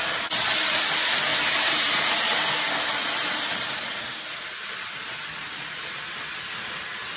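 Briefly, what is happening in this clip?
N-gauge model trains running on the layout track, giving a steady hissing whir of wheels and small motors.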